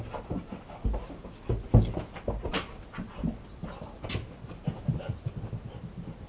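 Siberian husky panting, with irregular thumps on carpeted stairs as it moves about at the top and bounds down. The loudest thump comes about one and a half seconds in.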